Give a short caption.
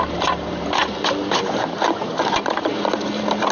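Irregular clicks and clacks as a cordless chainsaw's bar, chain and plastic housing are handled; the chain's cutting teeth have been snapped off by barbed wire.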